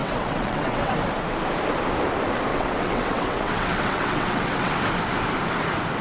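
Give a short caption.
Steady, loud rush of a fast mountain river running over rapids, an even noise with no engine in it.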